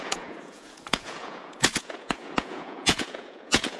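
A rapid volley of shotgun blasts from several guns, including a Remington V3 Pro semi-automatic: about a dozen sharp reports in four seconds, some in quick pairs, over a continuous rumbling wash.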